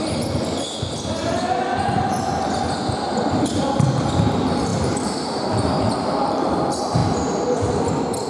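Basketball game on a wooden sports-hall floor: the ball bouncing as it is dribbled, many short high sneaker squeaks, and players calling out.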